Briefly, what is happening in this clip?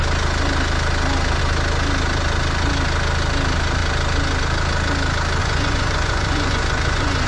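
Car engine idling steadily, a low hum with an even pulse.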